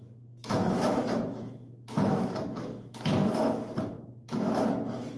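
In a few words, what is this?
tractor starter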